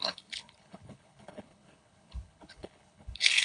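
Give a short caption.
Handling noise from fitting and adjusting a phone in the clamp of a gooseneck holder.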